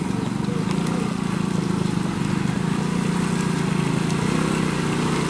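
A vehicle engine running steadily, an even low hum without a break.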